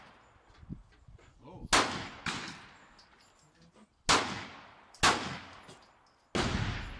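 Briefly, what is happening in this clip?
Handgun shots fired one at a time at a slow, uneven pace.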